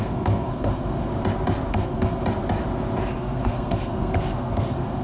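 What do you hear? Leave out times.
A stylus tapping and scratching on a graphics tablet: irregular light clicks and scrapes throughout, over a steady low electrical hum.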